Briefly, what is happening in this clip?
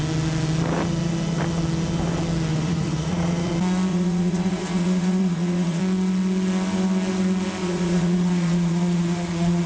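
Multirotor drone's motors and propellers humming steadily, heard from the camera on the aircraft, the pitch shifting up and down as the motors change speed.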